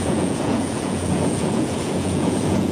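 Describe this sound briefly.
CrossCountry Voyager diesel multiple unit passing close beneath, with its underfloor diesel engines humming and wheels rumbling on the track.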